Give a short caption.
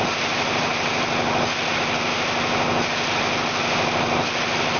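Machinery running steadily: an even mechanical drone with a constant low hum.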